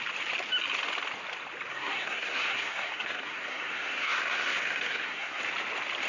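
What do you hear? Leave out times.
Sea water splashing and sloshing around a bamboo raft, rising and falling in swells, with scattered small knocks.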